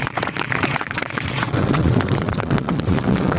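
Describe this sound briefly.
Heavy rain pattering densely.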